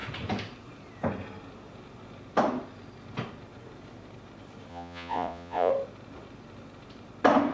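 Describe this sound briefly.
Dishes and pots being handled and put away at a kitchen sink.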